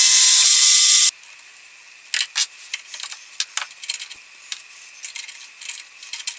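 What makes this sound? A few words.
router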